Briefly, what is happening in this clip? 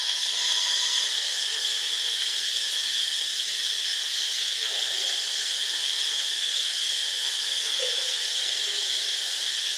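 Steady, high-pitched insect chorus, unbroken throughout.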